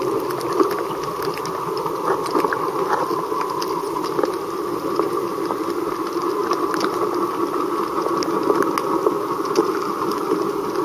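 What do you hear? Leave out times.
Underwater ambience on a coral reef.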